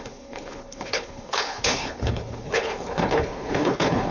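Key turned in a metal toolbox's cylinder lock with clicks and rattles, then the drawers being pulled open, with several sharp metal clanks, the loudest about one and a half, three and a quarter and three and a half seconds in.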